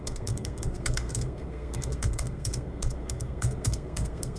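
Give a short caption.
Computer keyboard being typed on: faint, irregular runs of keystroke clicks, over a low steady hum.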